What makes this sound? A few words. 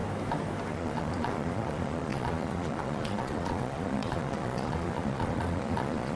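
keyboard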